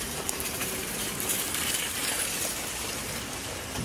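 Steady rumble of road traffic and vehicle noise outdoors, with a brief low thump near the end.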